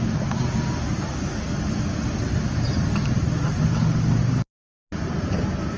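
Steady outdoor background noise with a low hum. It drops out completely for about half a second around four and a half seconds in.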